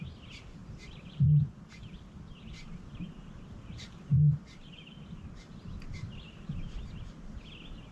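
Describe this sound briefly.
A bird chirping over and over in short, wavering notes.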